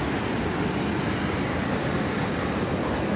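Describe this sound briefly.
Steady rush of river water pouring through rapids, an even, unbroken noise.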